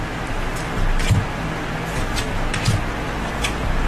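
Trading cards handled and flipped through one by one, giving a few faint, separate clicks and taps over a low steady hum.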